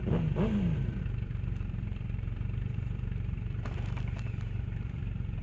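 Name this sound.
motorcycle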